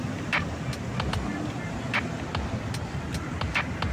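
Steady rumble of road traffic, with sharp footstep taps on pavement falling in a regular walking rhythm, a louder one about every second and a half.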